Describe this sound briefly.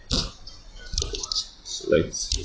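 Computer mouse button clicks.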